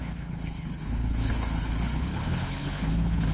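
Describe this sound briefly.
Mahindra Thar's engine running low.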